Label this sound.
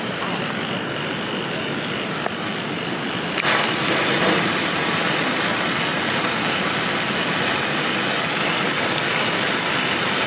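firework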